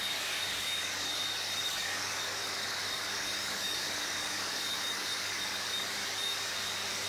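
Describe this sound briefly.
Smelting furnace and its burners running: a loud, steady rushing noise with a constant high-pitched whine and a low hum underneath.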